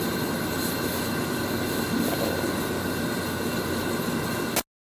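Steady roar of an outdoor propane burner heating a crab-boil pot of water at a rolling boil. It cuts off abruptly with a click shortly before the end.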